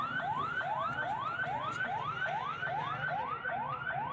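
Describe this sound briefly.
An emergency vehicle's siren sounding in a fast yelp.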